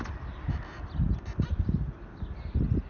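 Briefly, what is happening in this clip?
Irregular low thumps of footsteps on a yacht's fibreglass deck.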